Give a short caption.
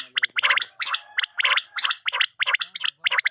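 Common quail calling.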